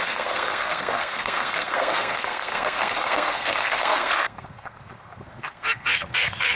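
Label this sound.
poultry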